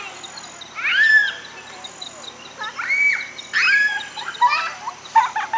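Birds calling by the water: a falling run of notes, then several loud arching calls, and a burst of short choppy notes near the end, over a faint steady high insect drone.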